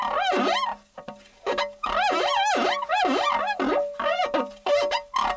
Glass /window cleaning
Foley of a dry window/glass door being cleaned, made with a finger rubbing the surface.
Mic: Schoeps C-MIT 5
cleaning, close, glass, window